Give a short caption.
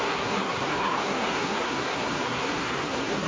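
Sea surf: waves washing and breaking in a continuous rush of water.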